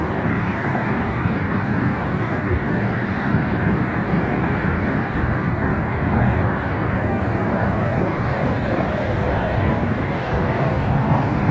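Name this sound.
ambient noise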